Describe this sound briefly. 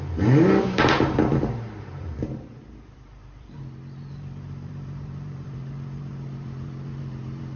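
Toyota GR Supra mk5's 3.0-litre B58 turbocharged straight-six, on a stage 1 remap, idling through a Remus exhaust.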